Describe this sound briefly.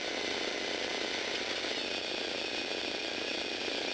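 Small electric motors driving the plastic gear trains of a Lego Technic arm, a steady whirring with gear chatter as the arm moves.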